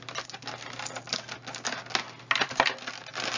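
Clear plastic packaging crackling and clicking in the hands as it is handled and pulled at, with a denser run of crinkling near the end.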